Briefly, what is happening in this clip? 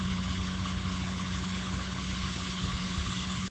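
Tractor engine running steadily while driving a New Holland MowMax seven-disc mower that is cutting alfalfa.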